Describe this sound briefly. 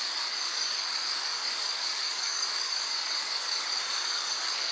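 Steady night chorus of crickets, a high continuous trill.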